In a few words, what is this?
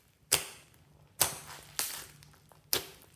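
slime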